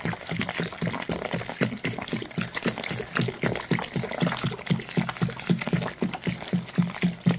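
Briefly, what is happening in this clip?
Water pouring from a plastic jerrycan into flour in a metal basin, glugging in quick steady pulses as air gulps back into the can.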